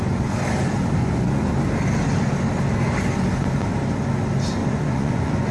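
Car engine and road noise heard from inside the cabin while driving on a wet road: a steady low rumble.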